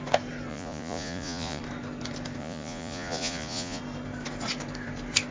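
A few faint, sharp snips and crackles as scissors cut a paper cup and the paper is peeled off a frozen kulfi, over a steady low hum.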